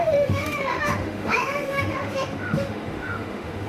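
Rose-ringed parakeet chattering in a high, speech-like voice: a string of short calls with wavering pitch, fainter after the first two and a half seconds.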